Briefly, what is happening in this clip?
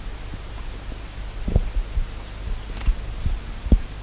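A low steady hum with four dull thumps spaced irregularly through it.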